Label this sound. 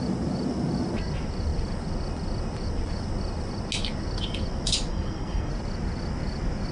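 watch case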